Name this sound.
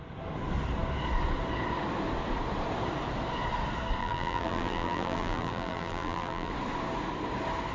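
train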